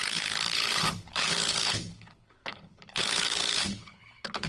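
Cordless impact wrench hammering nuts down onto the studs of a strut's leveling spacer. It runs in three goes: one that carries on until about a second in, a short one just after, and another at about three seconds.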